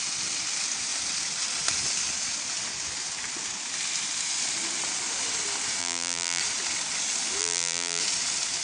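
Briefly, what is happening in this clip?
Meat sizzling on a charcoal grill.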